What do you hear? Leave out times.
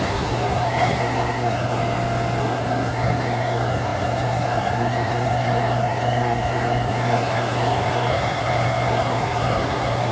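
Handheld Bed Head hair dryer running steadily on its low heat setting.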